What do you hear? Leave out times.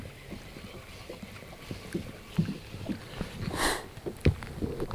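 Small waves lapping and slapping against a kayak's hull, with scattered light knocks.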